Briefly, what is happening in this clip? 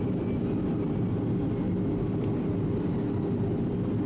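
Steady cabin noise inside a Boeing 737-800 in flight on approach with flaps extended: its CFM56-7B turbofan engines running, heard as a loud, even low drone with a few constant hum tones.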